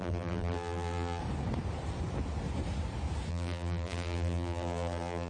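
Passenger train in motion, heard from a seat by an open barred window: a steady loud rumble of wheels on track and rushing air, with a brief steady tone about a second in.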